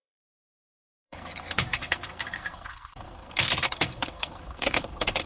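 Car tyre rolling slowly over gravelly asphalt with the engine idling, crushing a plastic toy auto-rickshaw. After about a second of silence the tyre and engine come in with scattered crackles, then from about three and a half seconds in a dense run of sharp plastic cracks and snaps as the toy breaks.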